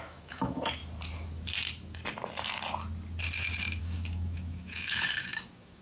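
Small plastic flower-shaped slime decorations rattling in a little clear plastic cup as they are shaken out, in three short bursts, after a few sharp clicks of handling about half a second in.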